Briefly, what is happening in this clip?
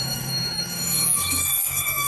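Hand-held electric rotary tool running with a high, steady whine while its small burr bit grinds out the bore of an ebony handle.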